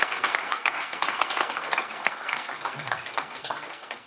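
Audience applauding: dense clapping that thins out and fades over the last second.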